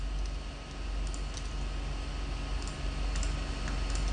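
Typing on a computer keyboard: scattered, irregular key clicks as short entries are typed in, over a steady low hum.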